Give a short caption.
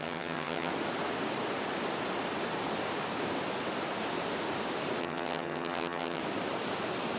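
Steady rush of falling water from Lower Yosemite Fall, an even hiss with no other events.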